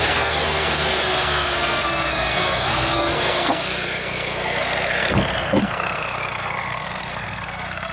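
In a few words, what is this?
power saw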